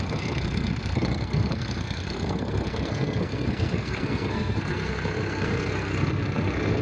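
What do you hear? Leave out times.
Powertrac 434 tractor's three-cylinder diesel engine running under load while pulling a disc harrow through wet soil.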